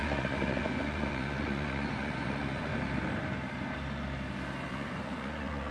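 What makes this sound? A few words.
excavator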